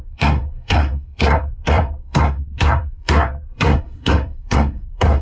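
Hammer nailing the top rail moulding onto a wooden church pew: a steady run of about a dozen sharp blows, roughly two a second, stopping about five seconds in.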